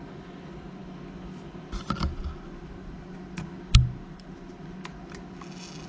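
Small clicks and taps of gold chrome-plated RC car parts being handled, with one sharp knock about four seconds in, over a steady low hum.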